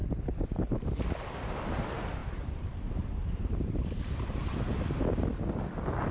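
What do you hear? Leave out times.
Strong wind buffeting the camera microphone in low, gusting rumbles, over small waves washing along the shoreline, with a few louder hissing surges of water.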